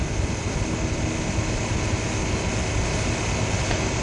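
Steady hiss with a faint low hum from an open telephone line, with no one speaking on it.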